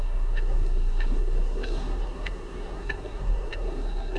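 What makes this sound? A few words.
turn signal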